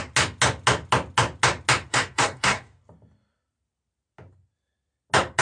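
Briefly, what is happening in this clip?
Hammer peening over copper rivets in a wooden dory's planking.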